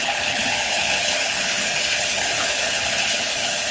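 Shower running steadily: a constant hiss of spraying water.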